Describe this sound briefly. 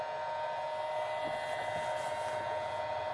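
Steady high-pitched whine of an RC plane's brushless electric motor (AX2814 980KV) and pusher propeller running under power as the Skywalker climbs out of an aborted landing.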